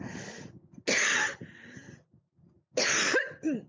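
A person coughing twice, two sharp coughs about two seconds apart, the second ending in a short voiced sound.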